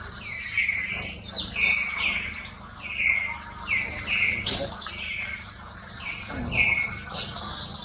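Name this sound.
birds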